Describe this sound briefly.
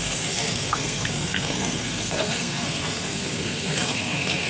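Flower pitha deep-frying in hot oil over a raised flame, the oil sizzling steadily with a few faint crackles, at the final browning stage before they are lifted out.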